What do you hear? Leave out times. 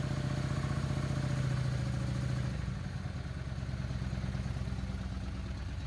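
Motorcycle engine running after being brought back to life following winter storage, the revs rising and falling.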